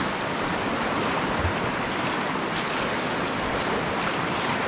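Steady rush of fast whitewater churning around a canoe as it runs a rapid.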